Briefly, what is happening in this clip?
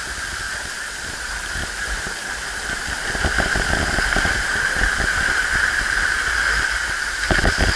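Snowboard sliding and scraping over packed, groomed snow, with wind rumbling on the microphone and a few sharp knocks.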